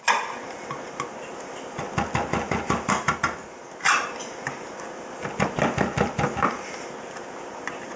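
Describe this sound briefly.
Entrek USA Badger fixed-blade knife being worked into the lid of a steel food can.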